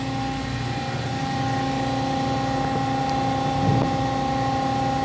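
Hydraulic test stand running a Parker TB0130 low-speed, high-torque motor under load at 20 gallons a minute and 3,000 PSI: a loud, steady whine and hum from the pump and motor.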